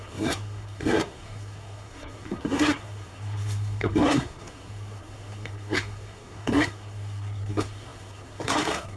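Short scraping strokes of a small card edge dragged across damp watercolour paper, lifting paint, about ten strokes spaced irregularly, the strongest about four seconds in and again near the end, over a steady low hum.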